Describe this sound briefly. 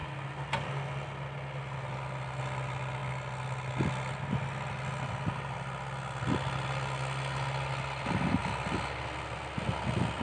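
Komatsu hydraulic excavator's diesel engine running steadily as it digs and loads soil.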